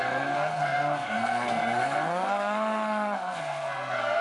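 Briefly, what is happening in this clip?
Drift car's engine revving up and down as it slides sideways, with its rear tires squealing on the asphalt.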